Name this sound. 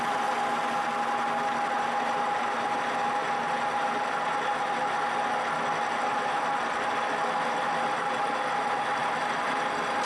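lathe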